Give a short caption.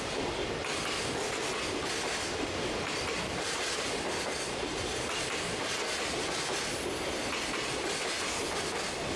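Container freight train's flatcars rolling past at speed, a steady loud rumble with repeated clacks of the wheels over rail joints.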